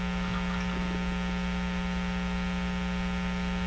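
Steady electrical mains hum in the recording, a buzzy tone strongest on one low pitch, unchanging throughout.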